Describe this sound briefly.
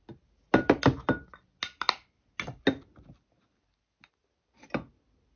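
Dishes and utensils being handled: scattered clicks and knocks as rice is scooped from a rice cooker with a plastic paddle and bowls are set down, ending in a ringing clink as the ceramic lid of a donabe clay pot is lifted.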